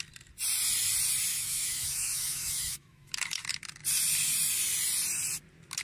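Aerosol spray-paint can spraying paint onto a motorcycle drum-brake plate: two long hisses of about two seconds each, with short sputtering clicks before, between and after them.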